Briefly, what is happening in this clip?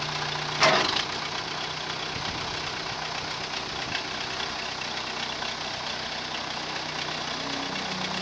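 Case 580C loader backhoe engine running steadily as the front loader lifts and tilts its bucket.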